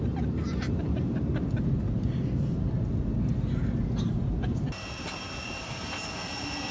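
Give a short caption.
Low, steady rumble of an airliner cabin.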